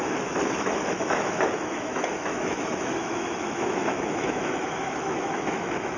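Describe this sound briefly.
New York City Subway 1 train of R62A cars passing on the far track, its wheels clattering over the rail joints in a quick clickety-clack.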